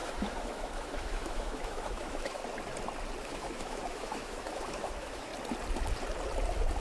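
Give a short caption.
Rocky mountain river running, a steady, even rush of water over stones.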